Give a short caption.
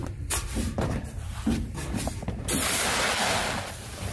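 Dried oat grain poured from a plastic basin into a bulk bag.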